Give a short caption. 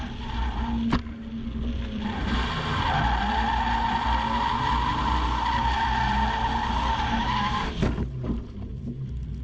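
BMW E36 Compact's 2.5-litre M52 straight-six running hard on the limiter side of the rev range while drifting, with tyres squealing steadily through the slides.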